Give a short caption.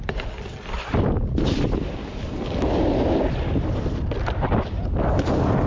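Snowboard riding and scraping over snow, with wind rumbling on the rider's body-worn mic.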